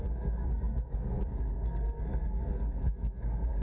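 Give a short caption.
Steady, loud wind rumble on the microphone of a road bicycle's handlebar-mounted camera while riding.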